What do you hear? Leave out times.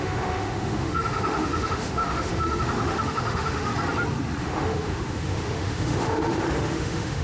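Steady outdoor background noise, mostly a low rumble.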